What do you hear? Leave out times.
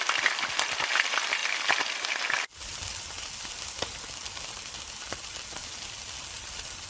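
Food frying in hot oil, a dense crackling sizzle.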